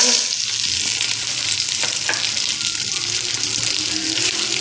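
Popcorn kernels poured into hot melted butter in a nonstick pan: a loud burst of sizzling as they land, dying down within about half a second, then steady butter sizzling with light crackles.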